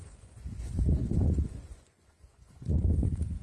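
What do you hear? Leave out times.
Horse cantering in a sand arena, its hoofbeats coming in uneven low thuds that rise and fall.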